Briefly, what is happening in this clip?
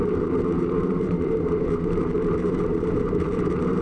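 Snowmobile engine and drivetrain running continuously at trail speed.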